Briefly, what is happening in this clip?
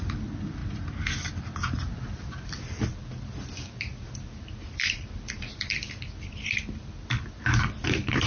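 Scattered small clicks and knocks as a Springfield Armory XDE BB pistol's metal magazine is handled.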